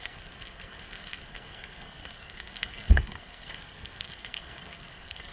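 Small waves sloshing against a camera at the sea surface, with one loud low thump about two and a half seconds in as the water slaps the housing.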